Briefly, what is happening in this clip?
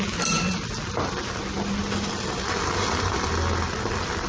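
Lamb and vegetables in tare sauce simmering in a tray on a hot plate: a faint, steady sizzle. A few sharp clicks.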